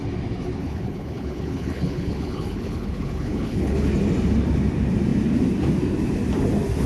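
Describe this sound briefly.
Heritage steam train passing close by, its wheels clattering along the rails.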